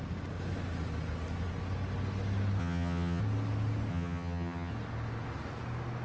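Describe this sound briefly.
City street traffic: vehicle engines running and passing.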